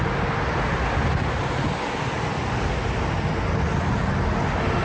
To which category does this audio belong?
Sound effects > Vehicles